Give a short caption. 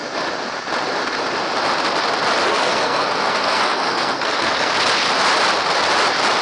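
Wind rushing over a helmet-mounted camera on a 2007–08 Kawasaki ZX-6R at highway speed, with the bike's inline-four engine faint underneath.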